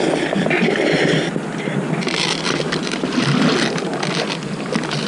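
Rustling and crinkling from a paper instant-noodle cup being handled, with scattered light clicks and a brief louder rustle about halfway through.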